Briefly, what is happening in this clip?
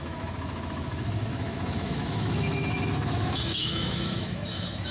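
Motorcycle and van engines passing close on a narrow road.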